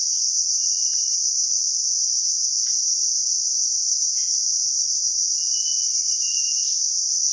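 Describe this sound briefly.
A steady, high-pitched drone of insects shrilling without a break.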